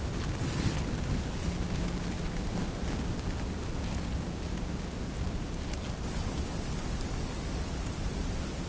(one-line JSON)
{"title": "Lithuania, Vyzuoneles, cellophane and plane", "date": "2012-08-28 17:00:00", "description": "sound debris in a nature: cellophane in the wind and a plane in the sky...", "latitude": "55.51", "longitude": "25.52", "altitude": "136", "timezone": "Europe/Vilnius"}